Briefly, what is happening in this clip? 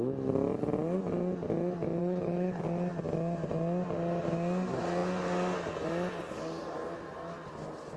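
Snowmobile engine idling.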